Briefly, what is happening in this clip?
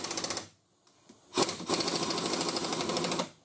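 Handheld power driver with a socket spinning out the bumper cover's fasteners.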